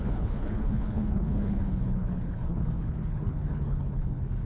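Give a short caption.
BMW sedan driving, heard from inside the cabin: a steady low road and tyre rumble under the engine note. The engine pitch climbs under throttle and drops back a few times.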